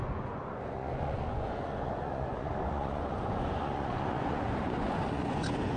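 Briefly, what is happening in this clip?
Steady road traffic noise from cars and trucks crossing the bridge.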